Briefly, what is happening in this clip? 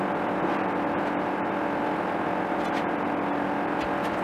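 A steady mechanical hum made of several unchanging tones.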